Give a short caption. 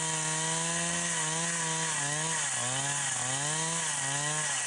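Two-stroke gasoline chainsaw cutting small trees, its engine repeatedly revving up and dropping back, with quick bursts of throttle in places.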